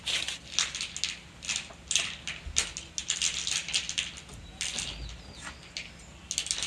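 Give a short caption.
Red junglefowl rooster preening, his feathers rustling in many quick, irregular scratchy rustles, over a steady low hum.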